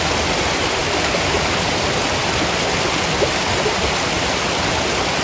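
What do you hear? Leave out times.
Small mountain creek running over rocks, a steady rushing of water.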